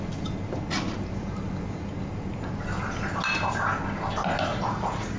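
A few light clinks of ceramic cups and a glass coffee pitcher being handled on an espresso bar, the two sharpest about three and a half and four and a half seconds in.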